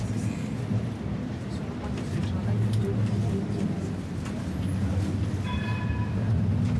Tram, Bruxelles, Belgique - Tram 92 between Poelaert and Faider
Modern Tram.
Tech Note : Olympus LS5 internal microphones.